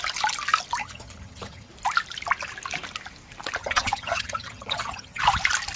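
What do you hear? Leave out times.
Hands sloshing and rubbing raw pork pieces in a stainless-steel bowl of water.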